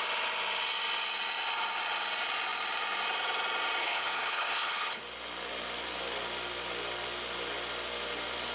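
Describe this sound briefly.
Belt grinder running with a steel knife blade pressed against the belt, grinding the forged blade to shape. The grinding noise is continuous but shifts in strength a few times as the blade is worked against the belt.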